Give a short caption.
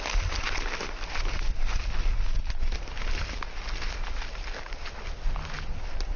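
Footsteps crunching through dry grass and brush, irregular and uneven, over a heavy low rumble on the microphone.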